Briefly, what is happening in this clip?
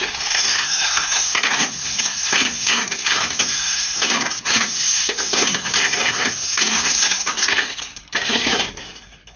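Manual chain hoist being worked to lift a truck's diesel engine: the chain rattles and clinks through the hoist in long runs broken by a few short pauses.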